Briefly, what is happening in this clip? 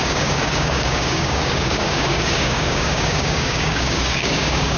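A boat's engine running with a steady low drone, along with the wash of water and wind buffeting the microphone.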